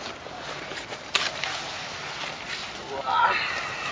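Rustling of corn leaves and stalks as someone moves through a dense cornfield, with a sharp click about one and a half seconds in and a brief murmured voice near the end.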